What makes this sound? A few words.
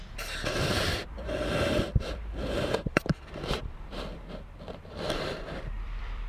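spoon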